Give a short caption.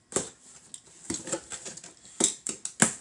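A cardboard shipping box being opened and unpacked by hand: irregular scrapes, crinkles and clicks of cardboard and packing, with a few sharp clacks.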